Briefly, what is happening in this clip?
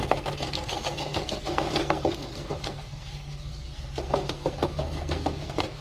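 A spatula scraping, pressing and tapping thick spice masala around a metal kadai in quick, irregular strokes, as the masala is fried down. A steady low hum runs underneath.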